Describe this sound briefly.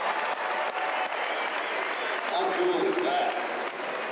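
Crowd applauding, a steady patter of many hands clapping, with voices calling out over it.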